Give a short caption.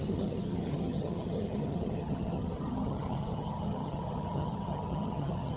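Steady hum of factory machinery around a fiber laser cutting machine: a low drone with several held tones and a faint hiss above.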